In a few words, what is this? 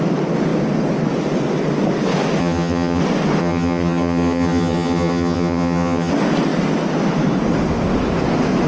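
surf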